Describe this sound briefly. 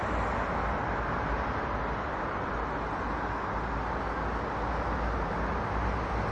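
City street traffic ambience.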